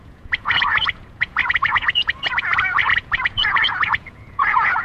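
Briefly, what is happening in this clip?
Quail calling in rapid trains of short, repeated notes with brief pauses between bursts, played as a lure call to draw in male quail.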